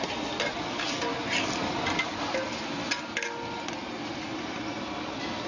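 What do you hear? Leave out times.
Metal spatula and wire skimmer scraping and knocking against a large steel wok as shrimp are stirred and scooped out, with irregular clinks over a steady sizzle of the shrimp cooking in their liquid.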